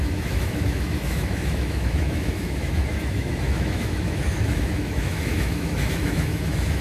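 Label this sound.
freight train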